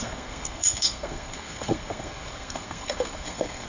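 Two sharp clicks close together about a second in, then a few softer clicks and light knocks, as a dog takes and chews a treat while standing on a wobble board.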